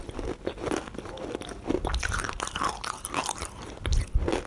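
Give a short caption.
Close-miked crunching and chewing of hard, dry clay chunks in the mouth.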